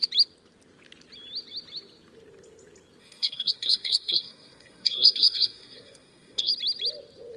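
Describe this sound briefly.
Green sandpiper calling over and over.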